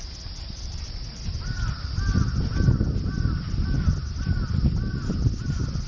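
A crow cawing in a run of about eight caws, roughly two a second, starting about a second in, over low wind rumble on the microphone.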